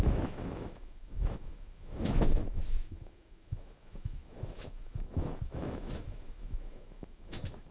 Blankets on off bed
windy thump of blankets hitting a bed